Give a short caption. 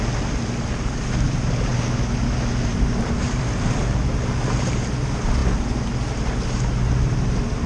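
Outboard motor running steadily at trolling speed, a low even hum, under the wash of water along the hull and wind on the microphone.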